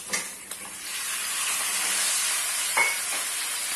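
Raw chicken pieces hitting hot oil in a heavy-bottomed steel pan and sizzling at once, the frying hiss building up within about a second and then holding steady. A few sharp knocks against the pan, the loudest about a third of a second in and again about three seconds in, as the pieces are tipped in and stirred with a spatula.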